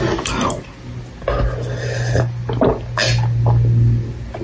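A few faint clicks and mouth sounds as leftover cereal milk is drunk from a plastic bowl, over a steady low hum. The sharpest click comes about three seconds in.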